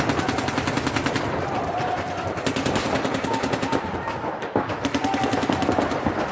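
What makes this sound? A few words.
paintball marker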